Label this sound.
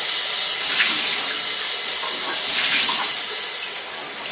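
kitchen faucet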